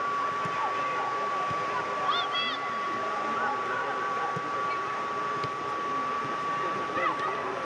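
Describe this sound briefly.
Steady whine and rush of an air-supported sports dome's inflation blower fans, with a constant high tone. Players' shouts and voices come and go over it.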